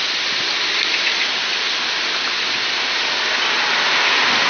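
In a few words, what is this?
ambient noise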